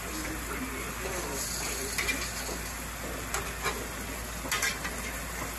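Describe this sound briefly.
Gravy bubbling and sizzling in a hot cast-iron skillet, with several sharp clicks and scrapes of a metal slotted spatula against the pan as hamburger patties are laid into the gravy.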